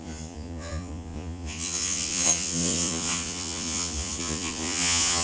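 Plastic bubble wrap crinkling and rustling faintly as an air drill is pulled out of it, starting about one and a half seconds in and stopping near the end, with a few small clicks.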